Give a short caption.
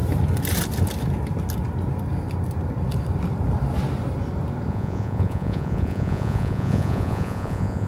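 A car driving slowly along a rough city street: a steady low engine and tyre rumble.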